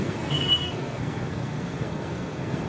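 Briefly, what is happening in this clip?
Steady low engine rumble.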